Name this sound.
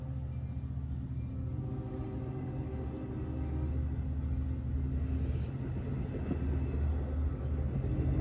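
passenger train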